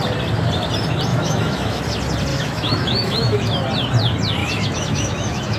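Caged local canaries chirping and singing, with a fast run of quick sweeping notes about three to five seconds in, over a background murmur of market voices.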